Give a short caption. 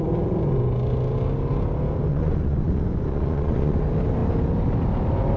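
Big V8 engines accelerating from a near stop, the engine note rising steadily in pitch as the cars build speed: mainly the 392 HEMI Scat Pack with BBK headers and a K&N cold-air intake, running alongside an E85, cat-deleted Shelby GT350.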